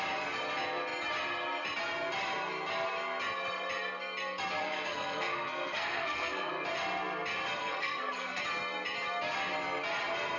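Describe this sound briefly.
Two large church bells swung full circle by hand on counterweighted yokes, rung alternately so that their strokes overlap in a continuous loud peal. Heard close, from inside the belfry.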